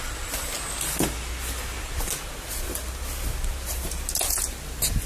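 Light clicks and scuffs, roughly one a second, over a steady low rumble: footsteps on a concrete path mixed with handling noise from a hand-held phone.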